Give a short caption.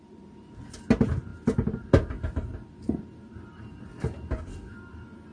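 Kitchen tongs clacking and knocking against a metal roasting pan and a ceramic serving dish as chicken wings are lifted across one by one.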